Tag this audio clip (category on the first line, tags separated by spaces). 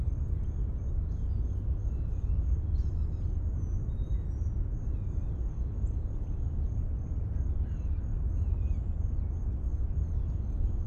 Soundscapes > Urban
birds cemetery distant-traffic field-recording insects morning nature neighborhood summer wind